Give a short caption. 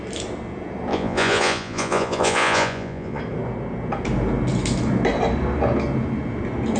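Flat steel bracket pieces clinking and scraping against a steel table top as they are set into a jig and clamped with locking C-clamp pliers.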